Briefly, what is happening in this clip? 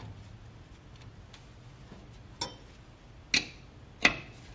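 Metal clicks of a wrench working a brake line fitting nut on a master cylinder as it is tightened.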